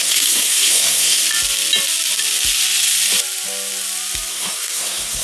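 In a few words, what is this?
onion frying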